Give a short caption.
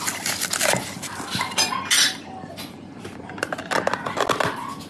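Scattered clinks, taps and knocks of the scale's metal parts and glass dial cover being handled and fitted together.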